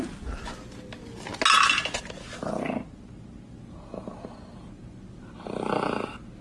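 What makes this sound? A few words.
dog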